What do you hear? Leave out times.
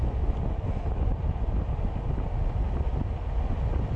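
Wind buffeting the microphone in a loud, rough rumble while riding a fat-tire e-bike downhill at about 26 to 27 mph, with a steady hum from the fat tires rolling on pavement.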